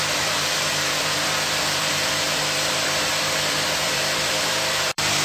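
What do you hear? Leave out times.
Corded power saw running steadily as it cuts through an OSB board to size.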